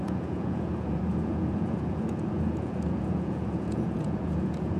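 Steady low rumble and hum of background machinery, with a few faint small clicks as a wire and screwdriver are worked on a relay's terminal screws.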